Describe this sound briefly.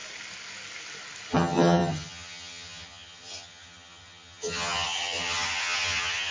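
Chicken frying in hot oil in a kadai as it is stirred with a metal spatula.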